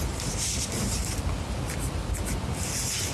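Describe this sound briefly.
Soft, intermittent rustling and scratching of chunky yarn drawn through dry hands and over wooden knitting needles as stitches are worked.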